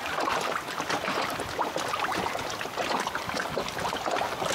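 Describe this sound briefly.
Water lapping and trickling: many quick, irregular little splashes.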